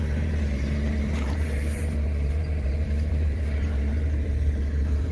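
Heavy machinery engine running steadily: a deep, even drone with a few steady low tones, cutting off abruptly at the very end.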